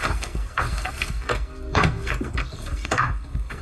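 A few sharp knocks on a wooden cutting board as nuts are chopped into small pieces, the loudest about two seconds in.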